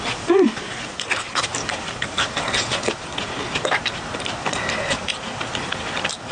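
Plastic ketchup squeeze bottle being handled and squeezed onto a plate. A brief, loud pitched squeak comes about half a second in, then scattered small clicks and squelches.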